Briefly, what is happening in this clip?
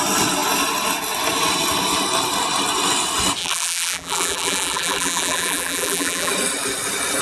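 Small hand plane shaving a balsa-wood block in repeated strokes, each a dry rasp as a curled shaving peels off.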